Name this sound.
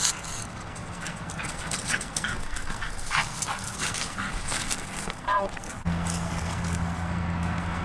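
dog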